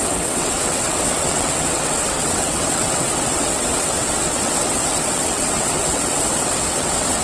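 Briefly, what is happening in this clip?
Small mountain waterfall pouring over rock ledges into a pool: a steady, even rush of falling water.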